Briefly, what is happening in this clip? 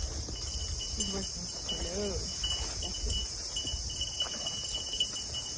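Steady, high-pitched chorus of late-summer field insects.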